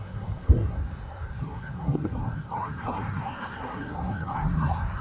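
Emergency vehicle siren in a fast yelp, sweeping up and down about three times a second and growing louder in the second half, over a low rumble. A single thump about two-thirds of a second in is the loudest moment.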